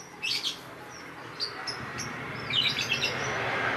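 Small caged finches chirping: short, high calls at scattered moments, a quick cluster near the middle-to-end. Beneath them a steady rushing background noise grows louder through the second half.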